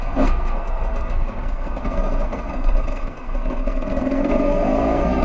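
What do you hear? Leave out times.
Dirt bike engine revving as it rides, its pitch climbing in several rising sweeps with drops between them as it shifts up through the gears. Wind buffets the microphone underneath.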